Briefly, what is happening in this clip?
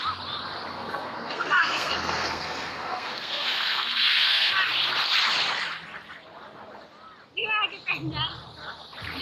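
Small waves washing onto a sand beach.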